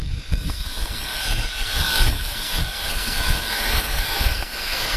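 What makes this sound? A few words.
wind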